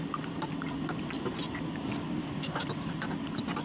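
Steel ladle clinking against a steel pot and steel tumblers while thickened milk is scooped and poured, a scattered series of small sharp metal clicks over a steady low hum.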